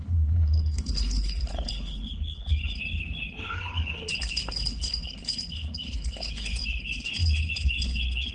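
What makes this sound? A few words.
cat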